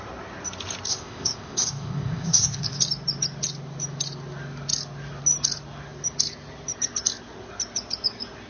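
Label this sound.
songbird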